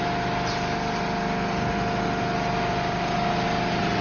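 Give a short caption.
Automated quilt quilting and cutting line running: a steady mechanical hum with a held motor whine.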